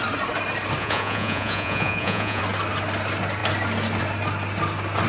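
Flat-bottle sticker labeling machine running: a steady low motor hum that sets in about half a second in, with scattered sharp mechanical clicks and knocks from the conveyor and labeling head.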